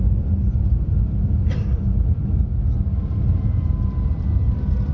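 Loud, steady low rumble of a moving vehicle's engine and road noise, heard from inside, with a faint steady whine over it.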